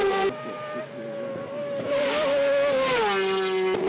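Kawasaki ZX-6R supersport racing motorcycle's inline-four with an Akrapovič race exhaust, running flat out past on a road course with a high-pitched engine note. After a cut to another pass, the note falls sharply as the bike goes by, a little after three seconds in. Near the end a steady high note returns.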